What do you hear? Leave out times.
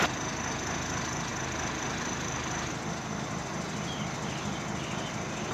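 Diesel engine of a Tata LPT 3118 truck running steadily.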